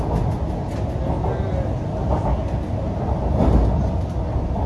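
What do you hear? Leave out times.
Cabin running noise of an MTR Q-Train metro car under way: a steady rumble of wheels on rails.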